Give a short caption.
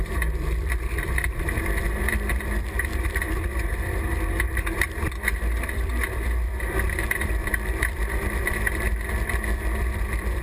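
Side-by-side UTV engine running as it drives, with a steady deep rumble.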